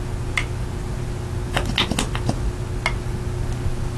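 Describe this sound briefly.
Scattered sharp clicks and taps of small makeup bottles and jars being handled and opened over glass dishes.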